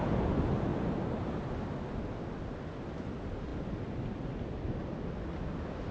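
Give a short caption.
Heavy, rough surf.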